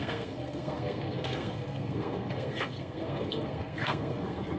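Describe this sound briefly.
Young jackfruit pieces being tipped into a pot of simmering spiced broth and stirred: a steady wet sloshing with scattered knocks of the spoon against the pot.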